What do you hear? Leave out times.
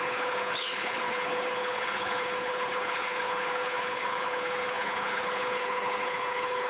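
Electric motor-driven machine running with a steady hum and whine of several constant tones.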